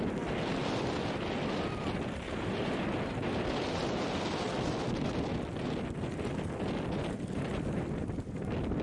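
Wind buffeting the camera microphone: a loud, steady rumble that rises and falls a little but never stops.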